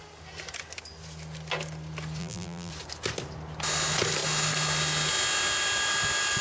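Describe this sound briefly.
Electric hydraulic log splitter.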